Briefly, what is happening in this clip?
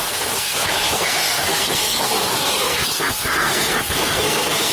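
Pressure washer gun spraying a high-pressure water jet onto a motorcycle and the dirt beneath it, a steady hiss of spray.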